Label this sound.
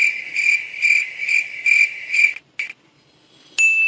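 cricket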